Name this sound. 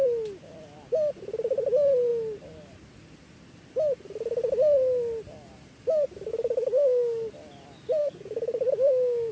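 dove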